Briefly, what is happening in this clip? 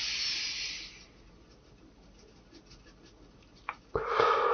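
A man breathing heavily.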